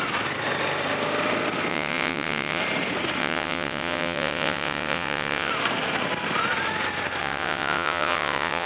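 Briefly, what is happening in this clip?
Motorcycle engine heard on board while riding, its pitch rising and falling several times as the rider speeds up and slows.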